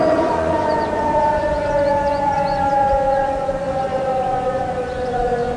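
Federal Signal Model 2 rooftop siren winding down, its two-tone chord sliding slowly lower in pitch and fading. This unit sounds lower-pitched than a normal Model 2.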